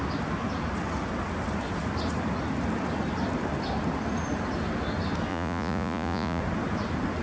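Steady outdoor ambience: a constant low rumble like distant traffic, with small birds giving many short, high chirps scattered throughout.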